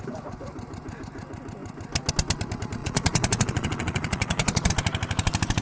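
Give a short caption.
Single-cylinder Kubota RT140 diesel on a two-wheel walking tractor, running under load as it pulls a plough through wet paddy mud, with a rapid, even chatter of firing strokes.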